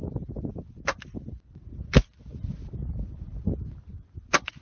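Three shots from a Gamo .177 break-barrel spring-piston air rifle, about a second and then two seconds apart, the middle one the loudest, each a sharp crack.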